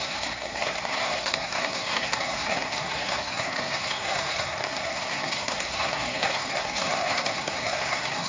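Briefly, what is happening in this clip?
Hand-cranked coffee grinder crushing coffee beans.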